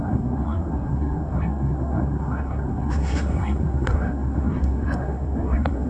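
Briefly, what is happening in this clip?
A flock of birds calling.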